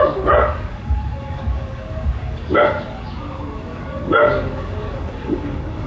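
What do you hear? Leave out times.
A dog barking.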